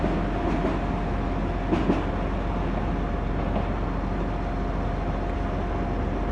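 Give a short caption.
A Class 172 diesel multiple unit running along the station tracks.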